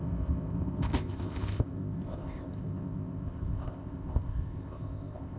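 Wind rumbling on the microphone and water lapping on a small boat's hull, with a faint steady hum underneath and a short hiss about a second in.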